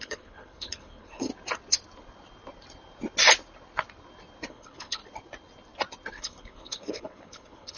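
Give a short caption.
Close-miked eating sounds of braised fish: irregular wet mouth clicks and lip smacks while chewing, with chopsticks picking at the fish bones.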